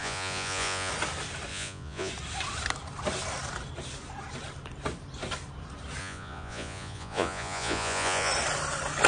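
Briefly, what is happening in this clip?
Radio-controlled monster truck driving over grass, its motor whine rising and falling in pitch as it speeds up and slows, over a steady low hum.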